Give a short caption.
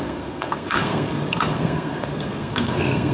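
Computer mouse and keyboard clicking: sharp, irregular clicks, often two to four in quick succession, as parts of a 3D model are selected one by one.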